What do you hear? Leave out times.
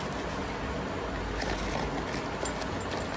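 A few light clicks of parts being handled over a steady background hiss.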